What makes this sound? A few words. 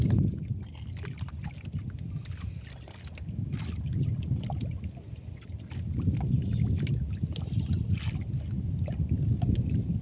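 wind noise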